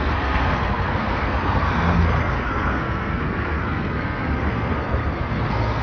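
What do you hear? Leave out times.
Steady outdoor background noise: an even hiss over a low rumble.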